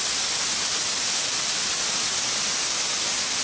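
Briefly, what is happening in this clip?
The Lesina mountain torrent's water rushing steadily, an even hiss without a break.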